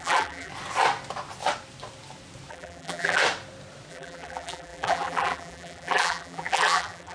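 Palette knife scraping glass bead gel mixed with acrylic paint across heavy paper, in about nine short, unevenly spaced strokes. The tiny glass beads in the gel give each scrape a gritty, sand-like sound.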